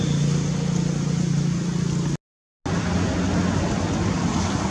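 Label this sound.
ambient noise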